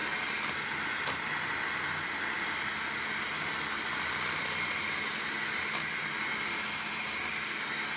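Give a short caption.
Electric hand mixer running steadily, its beaters whisking eggs into a froth in a bowl, with a few faint clicks along the way.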